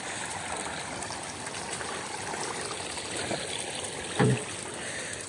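Stream water flowing and trickling in a steady rush. A short, low vocal sound breaks in about three-quarters of the way through.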